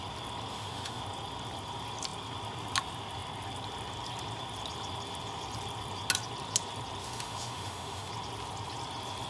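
Vegetable curry in coconut milk simmering quietly in a frying pan, with a few light clicks of a metal spoon against the tin can as chickpeas are spooned in, two of them close together about six and a half seconds in.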